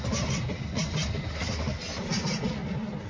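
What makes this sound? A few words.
train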